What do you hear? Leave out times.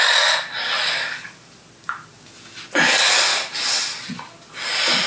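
A young man breathing hard with effort.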